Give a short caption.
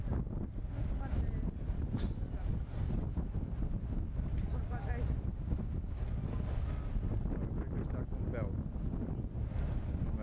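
Wind blowing on the microphone, a steady low noise throughout, with faint voices now and then.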